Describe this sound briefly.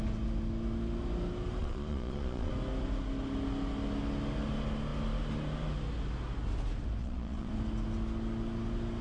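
Engine and road noise of a 1966 Alfa Romeo Giulia TI (1.6-litre twin-cam four-cylinder), heard from inside the cabin as the car is driven.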